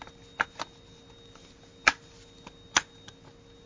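Sharp clicks and knocks of a Remington 597 rifle's trigger assembly being fitted into its stock by hand. There are a few scattered knocks, the loudest about two seconds in and another about three seconds in.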